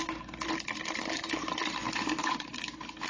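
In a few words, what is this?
foil wrapper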